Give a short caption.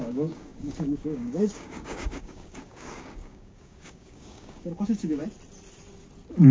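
A man's voice talking, with gaps of soft scattered clicks and rustles in between.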